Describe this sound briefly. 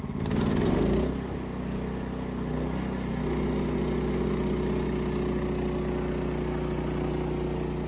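Sawmill engine running steadily while boards are milled.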